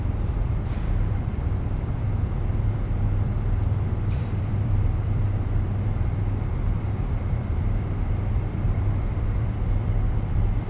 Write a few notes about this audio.
sound of the bridge on the +15 walkway Calgary